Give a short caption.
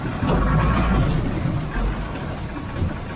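Tata S-model 4x4 truck's diesel engine running steadily as the truck wades up a shallow river.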